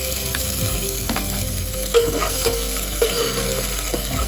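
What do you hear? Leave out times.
Sliced onions and ginger-garlic paste frying in mustard oil in an aluminium pot, sizzling steadily, while a steel ladle scrapes and clinks against the pot as it stirs.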